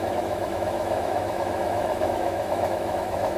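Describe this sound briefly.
Small improvised pen lathe, an old electric motor driving the mandrel by belt, running with a steady hum.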